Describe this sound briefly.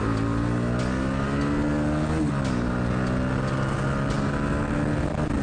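Motorcycle engine under way, heard from the rider's seat.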